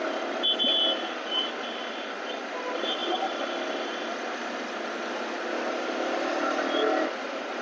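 Steady riding noise from a Yamaha R15M motorcycle, its 155 cc single-cylinder engine and the wind heard thinly through a clip-on wireless mic. About half a second in there is a short high-pitched beep from traffic, with fainter beeps until about four seconds in.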